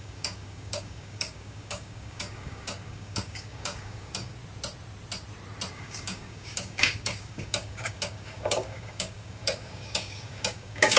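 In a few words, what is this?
cuckoo clock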